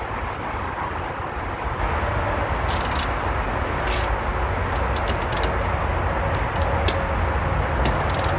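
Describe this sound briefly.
Hand tools working a battery cable terminal clamped in a bench vise.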